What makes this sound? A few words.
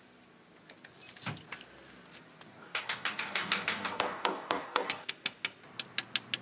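door knock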